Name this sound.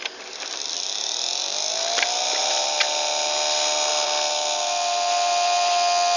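blower fan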